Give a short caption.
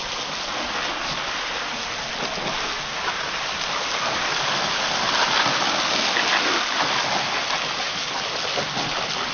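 Garden hose spray nozzle spraying water onto heaps of harvested lettuce and the wet concrete floor, a steady rushing spatter as the soil is rinsed off.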